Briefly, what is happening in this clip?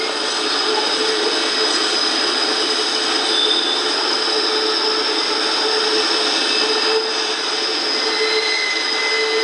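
Double-stack intermodal freight train rolling past: a steady noise of wheels on the rails, with sustained high squealing tones from the wheels.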